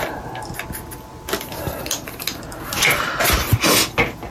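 Pastel pencil strokes on Pastelmat sanded pastel paper: faint short scratches and ticks as grass blades are drawn in, with a few louder strokes about three to four seconds in.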